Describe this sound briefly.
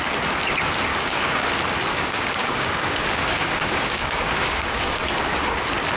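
Steady patter of rain, with scattered faint small clicks of tweezers handling parts of a Seiko 7T32 quartz chronograph movement.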